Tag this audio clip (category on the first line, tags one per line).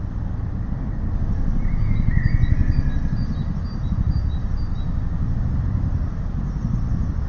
Soundscapes > Nature
meadow
natural-soundscape
nature
phenological-recording
soundscape